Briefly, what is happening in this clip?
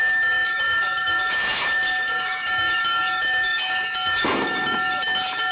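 Bells ringing continuously, several tones held steady, with a few short louder rushes of noise.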